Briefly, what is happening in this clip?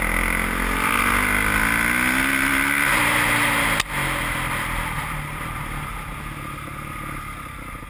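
Enduro dirt-bike engine, close to the microphone, revving up and falling back again and again as the rider accelerates and eases off over a rough dirt trail. A few sharp knocks cut through.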